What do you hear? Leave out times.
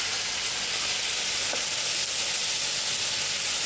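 Shredded cabbage frying in oil in a metal pot with a steady sizzle, over raised heat as it browns.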